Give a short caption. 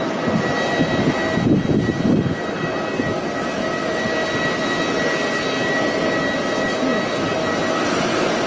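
Jet airliner engines running with a steady whine.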